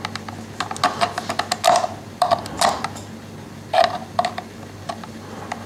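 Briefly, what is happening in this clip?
Hand screwdriver turning a screw into a plastic gimbal mount on a quadcopter's underside: a scatter of light, irregular clicks and short scrapes from the tool and the plastic.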